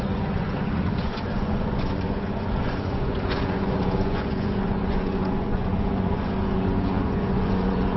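An engine running steadily at an even speed: a constant low drone.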